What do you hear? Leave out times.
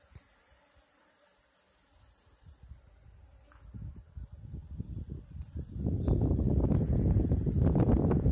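Honeybees flying around a swarm bait hive, a faint steady buzzing hum.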